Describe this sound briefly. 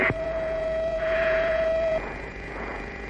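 Mirage 2000 cockpit audio.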